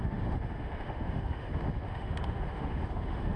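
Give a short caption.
Wind buffeting an action camera's microphone during a fast mountain bike descent, over the rumble of the tyres rolling on the road. Scattered small clicks and rattles run through it.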